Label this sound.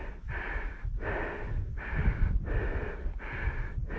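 breathing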